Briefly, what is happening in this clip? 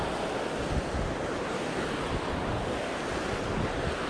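Steady rush of turbulent water churning at the foot of a concrete dam wall, with wind buffeting the microphone.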